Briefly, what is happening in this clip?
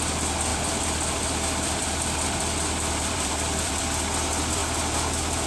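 Tractor-driven wheat thresher running at steady working speed: a constant low drone with an even rushing noise over it.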